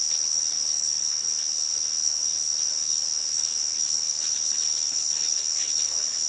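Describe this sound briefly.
Steady, high-pitched chorus of night insects trilling without a break.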